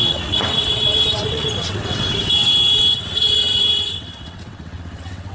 Soundscapes > Urban
Rickshaw traffic noise in Varanasi
01/01/2025 Varanasi Traffic noise recorded from a rickshaw in Varanasi
noise, traffic, varanasi